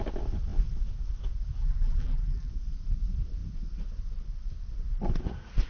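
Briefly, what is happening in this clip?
Steady low rumbling noise on a handheld camera's microphone.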